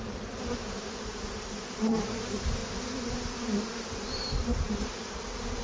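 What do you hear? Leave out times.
A honeybee colony swarming over an open wooden hive box, buzzing steadily.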